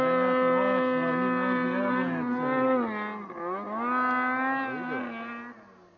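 Snowmobile engine held at high revs while climbing, a steady high drone whose pitch dips briefly about three and a half seconds in and climbs back, then falls away sharply about five and a half seconds in.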